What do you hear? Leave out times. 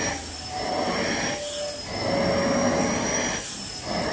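Vacuum cleaner running with a high motor whine, its nozzle drawn back and forth over fabric sofa cushions.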